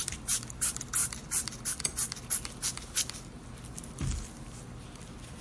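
Trigger spray bottle of Bar Keepers Friend cleaner squirted over and over onto a brass loom jack: a quick run of short sprays, several a second, for about three seconds. A single dull thump follows a little after four seconds in.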